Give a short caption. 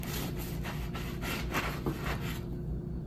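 Knife sawing through the crust of a home-baked baguette on a wooden cutting board.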